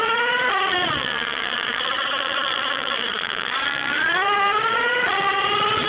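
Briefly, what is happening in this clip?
Engine of the MTA4 racing kart heard from onboard as it is driven hard, its pitch rising and falling again and again as the driver revs up and lifts off.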